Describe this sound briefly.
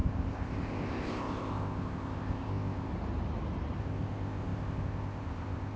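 Honda CB1100RS's air-cooled inline-four idling steadily through a Moriwaki aftermarket exhaust. Passing traffic swells in and out a few times.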